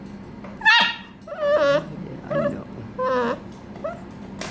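St Bernard puppies whimpering and yipping: a sharp, loud yelp about a second in, then a string of high, wavering whines.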